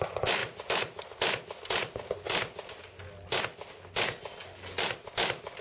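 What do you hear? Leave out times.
A handgun fired again and again: dozens of sharp shots, mostly in quick pairs and short strings, separated by brief gaps.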